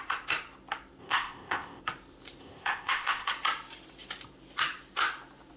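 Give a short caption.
Small plastic Lego pieces clicking and clattering as they are handled and sorted, in irregular quick runs of sharp clicks.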